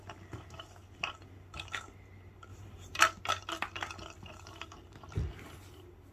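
Clicks and rattles of a cat batting a treat-dispensing toy, a clear plastic ball on a springy stem, sending it swinging so the treats inside rattle, with a quicker cluster of clicks a little after three seconds. A dull thump about five seconds in.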